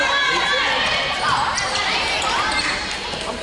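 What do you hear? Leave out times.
Volleyball rally in a gymnasium: players and spectators calling out and cheering, with the ball being struck and bounding, echoing in the large hall.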